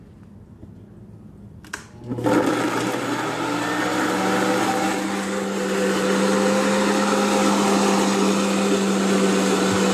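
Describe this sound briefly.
A few knocks and clicks of handling.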